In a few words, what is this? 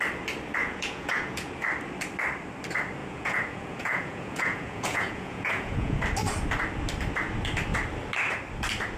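clicks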